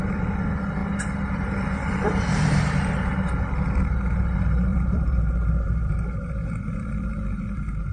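Light truck's engine and road noise heard from inside the cab while driving, a steady low rumble that gets quieter about six seconds in.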